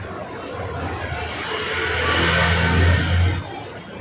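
A motor or engine hum grows louder over about two seconds, then cuts off sharply near the end.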